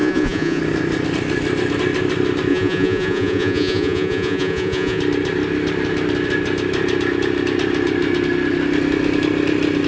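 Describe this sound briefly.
Minsk 125 motorcycle's single-cylinder two-stroke engine catching abruptly and running steadily.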